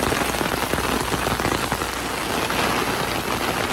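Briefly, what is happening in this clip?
Heavy rain pouring down steadily.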